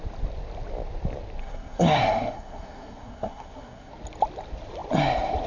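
Water lapping and sloshing around an inflatable kayak while a hooked wels catfish is held at the surface alongside. Two short, breathy grunts of effort come about one and a half and four and a half seconds in.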